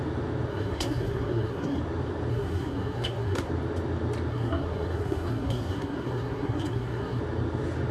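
A spoon clinks lightly against a dish about five times while someone eats, the sharpest click about a second in. A steady low hum runs underneath.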